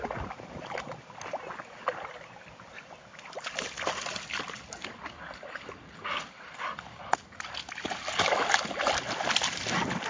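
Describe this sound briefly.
Irregular splashing and footsteps as a puppy walks over wet sand into shallow water, in uneven bursts with a few sharp clicks.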